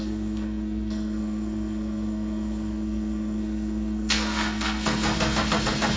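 A steady electric hum, then about four seconds in the starter cranks the aircraft's diesel engine over with an even rapid chugging pulse. The battery is run down and the engine does not fire.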